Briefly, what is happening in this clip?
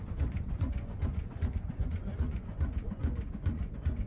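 Lanz Bulldog tractor's single-cylinder two-stroke hot-bulb engine idling, with a steady, quick, even beat of exhaust pulses over a deep rumble.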